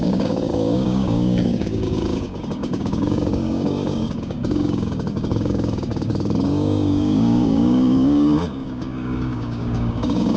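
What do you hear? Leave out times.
Dirt bike engine being ridden on the throttle, its pitch rising and falling again and again as the revs go up and back off.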